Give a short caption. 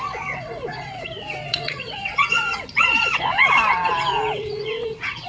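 Eight-week-old puppies whining and yipping in short, high, wavering cries.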